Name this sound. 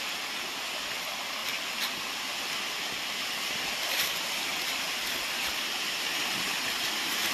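waterfall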